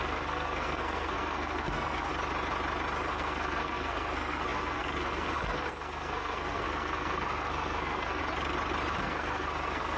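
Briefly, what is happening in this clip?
Tractor engine starting and running steadily.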